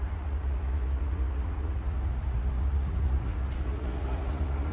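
Steady low rumble of road traffic, with cars and trucks passing close by.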